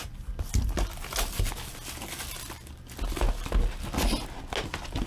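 Plastic shrink-wrap being torn and crinkled off a sealed box of football cards as it is opened: a run of irregular crackles, with a few sharper, louder ones in the second half.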